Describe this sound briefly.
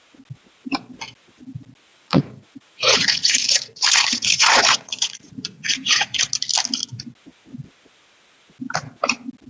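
Trading card pack wrappers being torn open and crinkled in several bursts, with scattered clicks and taps of cards being handled.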